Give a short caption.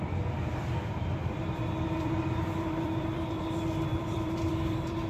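Solaris Trollino 12 trolleybus under way, heard from inside.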